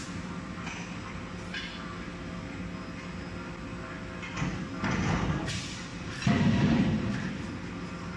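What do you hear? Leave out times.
A 31.5 kJ CNC closed-die forging hammer working hot billets: several heavy blows.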